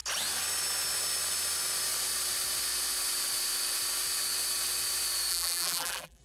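Electric power drill running at a steady speed for about six seconds, drilling a bolt hole through the seat bracket. It starts suddenly and stops sharply near the end.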